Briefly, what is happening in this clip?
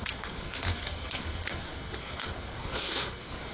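Close-miked eating: chewing and mouth sounds with irregular sharp clicks of chopsticks against plastic takeout containers, and a few short louder rushes of noise.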